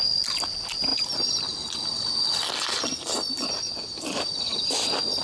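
Crickets trilling steadily in the background while someone chews crunchy food close to a clip-on microphone, with irregular sharp clicks and crunches and a denser crunch about two and a half seconds in.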